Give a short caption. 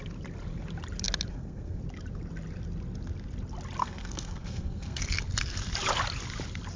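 Steady low rumble of wind and river water at the shoreline, with a few scattered crunches of footsteps on stones, brick and debris.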